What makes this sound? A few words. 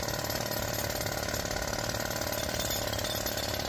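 motor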